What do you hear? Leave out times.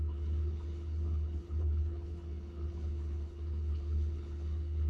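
Twin Yamaha 350 hp outboard motors running steadily with the boat under way: a steady engine hum under a heavy low rumble that swells and dips unevenly.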